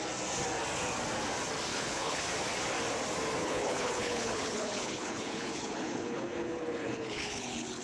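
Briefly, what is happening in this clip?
A field of PASS South super late model stock cars racing in a pack, many V8 engines running hard together, loud and continuous. The combined engine pitch rises and falls in long waves as the pack comes past and goes through the turns.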